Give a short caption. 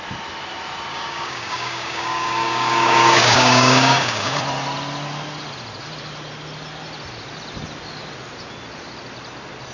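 Honda CBR650F's inline four-cylinder engine on a motorcycle pass-by.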